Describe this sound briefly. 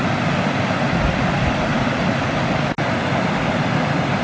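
Rushing water of a small creek waterfall pouring over rocks: a steady, dense rush.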